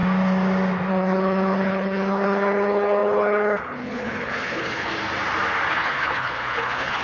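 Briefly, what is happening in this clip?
BMW E30 SRT hillclimb race car engine running hard under load. The note holds high and fairly steady, with several short breaks and drops as the car is driven through gear changes and lifts while it passes close and pulls away up the hill.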